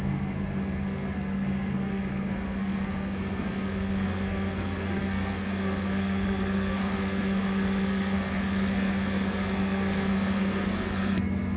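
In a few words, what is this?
machinery hum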